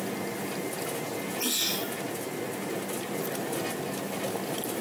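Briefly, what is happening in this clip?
Steady rumble and hum inside a Eurostar train cabin running at speed.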